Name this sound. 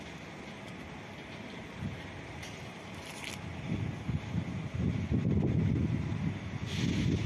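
wind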